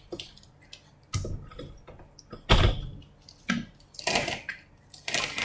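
Roller chain links of a Honda CB500X's new final drive chain clicking and clattering in four short bursts as the chain is fed by hand around the rear sprocket, the loudest near the middle with a dull knock.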